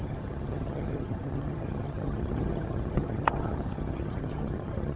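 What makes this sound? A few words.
cricket bat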